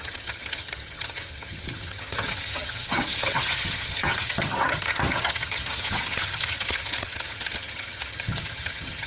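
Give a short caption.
Garlic cloves dropped into hot spiced oil in a frying pan.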